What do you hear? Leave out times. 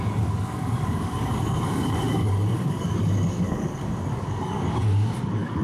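GVB Amsterdam tram running past with a steady low rumble.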